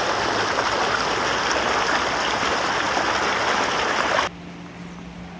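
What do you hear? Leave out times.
Steady rushing of a small stream flowing down a concrete channel.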